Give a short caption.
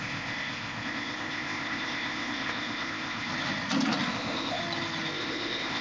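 A lorry's diesel engine running steadily while it powers a truck-mounted hydraulic knuckle-boom crane lifting a precast hollowcore concrete slab, its pitch stepping up and down a few times as the crane works. Several short sharp knocks sound over it.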